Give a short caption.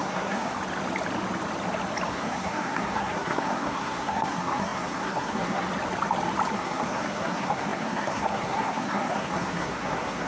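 A stream running with a steady rushing trickle.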